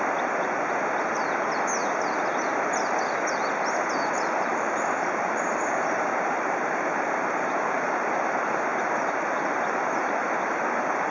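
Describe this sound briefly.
Steady outdoor background hiss with no clear source, broken several times by short runs of high chirping from small birds or insects.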